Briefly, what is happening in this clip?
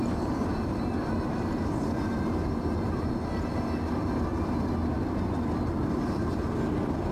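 A car driving steadily at road speed: even, low rumble of tyres on asphalt and the engine, without a break.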